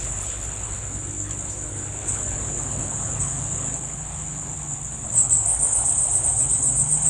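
Insects shrilling steadily at a high pitch in the swamp vegetation. About five seconds in, a louder insect joins with a fast pulsing chirp, roughly seven pulses a second.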